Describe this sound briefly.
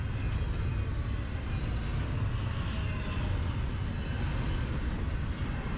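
Double-stack intermodal freight cars rolling past: a steady, loud rumble of steel wheels on the rails with wheel clatter and faint high squeals now and then.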